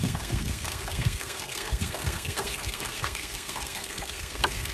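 Rain falling steadily, with water trickling and splashing from a gutter downspout and scattered drips.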